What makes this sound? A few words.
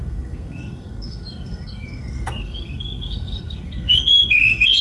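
magpie-robin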